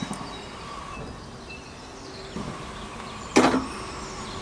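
A single sharp knock about two-thirds of the way through as a ceramic baking dish meets the metal cooking grate of a gas grill, over a faint steady hum, with a few softer handling clinks.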